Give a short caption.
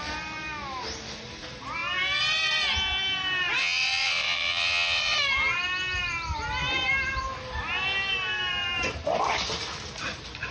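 Two domestic cats caterwauling at each other in a fight standoff.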